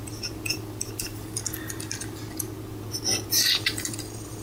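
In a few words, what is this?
pen writing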